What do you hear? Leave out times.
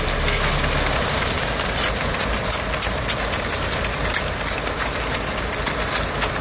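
Concrete mixer truck running while wet concrete pours down its chute, a steady rushing, gravelly pour with scattered clicks over the low rumble of the engine.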